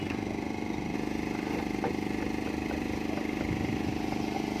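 A small engine running steadily at idle, with one short click about two seconds in.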